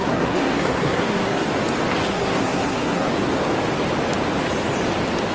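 Wind blowing through forest trees: a steady rustle of leaves, with a few faint high ticks.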